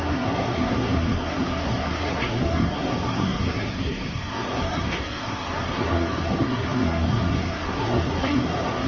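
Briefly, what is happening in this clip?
Diesel engines of a line of railway track-maintenance machines running at idle: a steady mechanical hum with several held tones over a low, pulsing rumble.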